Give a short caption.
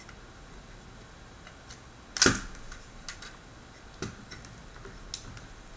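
Scattered light clicks and snaps as needle-nose pliers work a motor loose from the rover's chassis.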